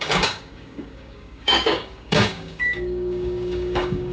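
Microwave oven being worked: a few knocks and clicks of its door and handling, a short beep a little after two seconds in, then the microwave starts running with a steady hum, softening a dish of butter.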